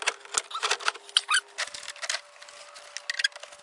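Aluminium-framed cargo platform being handled and set down into place: a scatter of sharp clicks, knocks and scrapes, with a short squeak about one and a half seconds in.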